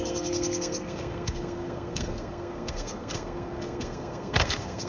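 Tits calling: short runs of rapid, high, repeated notes just after the start and again near the end, with scattered soft ticks and one louder sharp click a little before the end.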